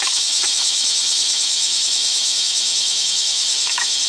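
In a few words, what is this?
insects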